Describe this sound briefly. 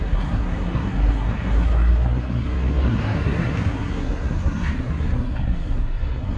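Outdoor ambience: a steady low rumble of road traffic and wind on the microphone.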